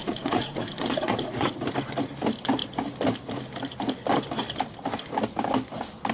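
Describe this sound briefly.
Sewer inspection camera push cable being pulled quickly back out of the line, a dense, irregular clatter and rattle over a faint steady hum.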